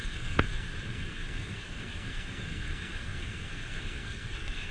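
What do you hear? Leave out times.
Wind buffeting the microphone of an action camera on a moving bicycle, with a steady low rumble from riding on the asphalt road.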